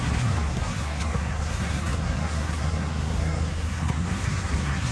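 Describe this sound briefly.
Auto-rickshaw engine running steadily with a low hum, under an even hiss of heavy rain and wet road, with a few faint clicks scattered through.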